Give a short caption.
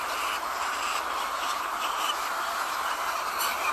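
Steady din of a large flock of caged white laying hens, many clucking and squawking at once.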